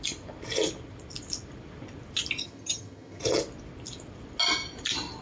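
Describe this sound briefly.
Close-miked chewing of noodle soup with meatballs.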